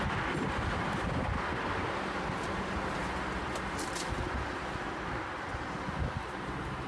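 Steady rustling noise, heaviest in the first couple of seconds and then easing, with a few light clicks and soft knocks as beehive equipment is handled.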